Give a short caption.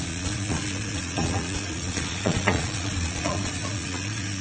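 Automatic spot welding machine for switch parts running: a steady buzzing hum from its vibratory bowl feeders.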